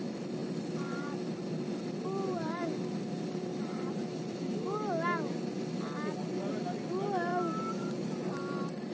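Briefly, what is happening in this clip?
Jet airliner's engines heard from inside the passenger cabin during taxi.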